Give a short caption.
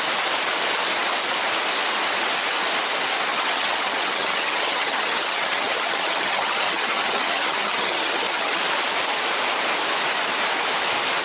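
Steady rain falling, an even hiss with no thunder.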